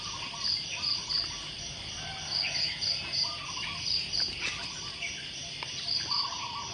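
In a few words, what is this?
insect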